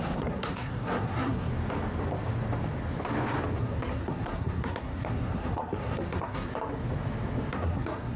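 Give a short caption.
A clear plastic dough tub being handled on a worktop, with swishes of plastic rubbing and scraping.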